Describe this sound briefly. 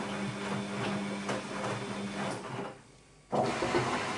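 Bosch WAB28220 washing machine running mid-cycle, with water rushing and sloshing in the drum over a steady hum.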